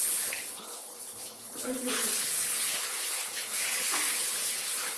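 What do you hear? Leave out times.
Handheld shower head spraying water onto a dog's wet coat: a steady hiss that cuts out briefly a few times.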